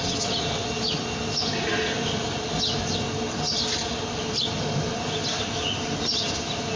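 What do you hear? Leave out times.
Hand milking into a steel bucket partly full of milk.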